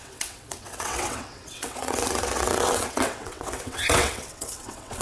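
Utility knife slicing through the packing tape on a cardboard box, a scratchy rasp from about one to three seconds in amid light clicks and knocks. The cardboard flaps are then pulled open, with a sharp knock about four seconds in.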